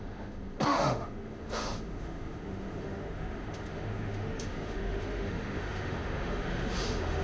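A person coughs sharply about half a second in and again, more weakly, a second later, over a steady low background rumble.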